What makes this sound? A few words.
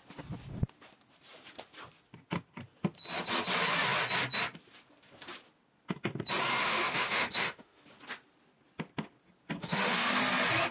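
cordless drill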